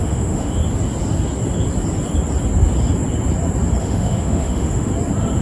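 Insects chirring in a steady high drone, with a softer pulsing chirp repeating about two or three times a second, over a faint low rumble.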